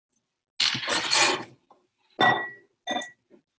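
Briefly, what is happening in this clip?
Kitchen knife dicing a mango: two longer scraping cuts and three sharp clinks that ring briefly.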